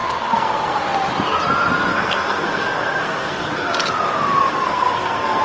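An emergency vehicle's siren wailing, its pitch sliding slowly down and back up about every four seconds.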